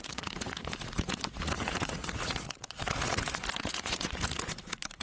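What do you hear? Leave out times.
A clear plastic bag full of thick mung bean porridge squeezed and kneaded by hands close to the microphone.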